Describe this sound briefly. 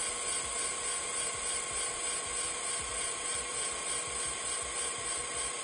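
G-WEIKE G2 Pro 30 W fiber laser marking a metal Raspberry Pi case: a steady, high buzzing whine made of several held tones, with a slight even pulsing.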